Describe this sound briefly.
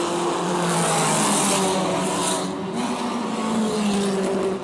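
Racing car engines revving and passing, rising and falling in pitch in several waves, with voices around them.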